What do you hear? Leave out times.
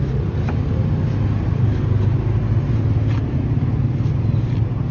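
Steady low rumble of a running motor or nearby road traffic.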